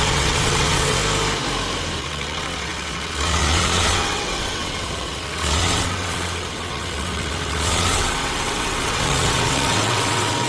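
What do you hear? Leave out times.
Eicher 480 tractor's diesel engine running under load as it hauls a trolley of wet soil through mud, its revs rising and falling.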